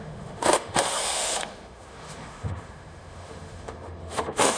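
Cordless impact driver running in two short bursts, about half a second in and again near the end, backing out bolts that hold a car's front bumper fascia.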